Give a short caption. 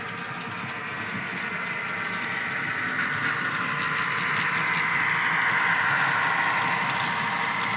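HO scale model freight train rolling past, with a steady whine and light clicking from its wheels on the track.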